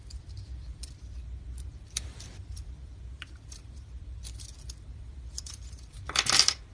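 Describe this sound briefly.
Bracelet of metal pinback buttons linked by wire loops and jump rings clinking lightly as it is handled.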